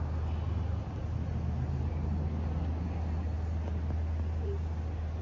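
City street traffic: a steady low engine rumble with a wash of road noise, holding level throughout.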